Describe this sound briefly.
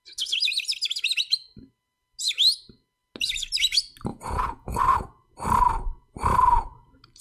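Birds chirping and calling in short bursts: many quick high chirps.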